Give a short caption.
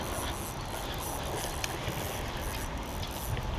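Water sloshing and splashing as a hooked fish thrashes at the surface beside the bank, over a steady low rumble.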